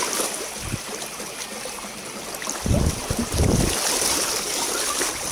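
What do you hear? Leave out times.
Water washing and gurgling among rocks.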